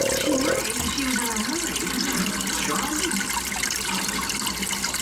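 Steady rush of running water in a turtle aquarium.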